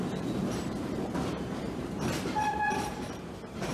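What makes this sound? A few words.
subway train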